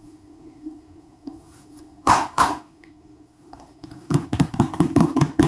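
Hands working a strip of bread dough on a paper-covered table: two sharp knocks a little before halfway, then a quick run of about ten pats and rubbing strokes, roughly five a second, near the end. A faint steady hum runs underneath.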